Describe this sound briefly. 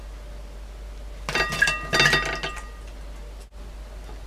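A yellow-collared lovebird bathing in a shallow ceramic plate of water, splashing and flapping in four separate bursts. Water and wings strike the plate, which rings briefly with each burst.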